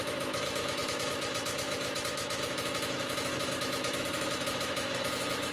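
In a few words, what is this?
dirt bike engine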